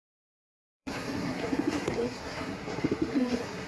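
Silence for about the first second, then pigeons cooing repeatedly over a steady background hiss, with one sharp click about two seconds in.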